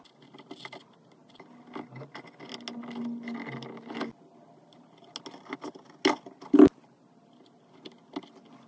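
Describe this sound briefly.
A wooden puzzle box being handled: small wooden parts clicking, knocking and rattling, in short clusters with scattered single knocks between.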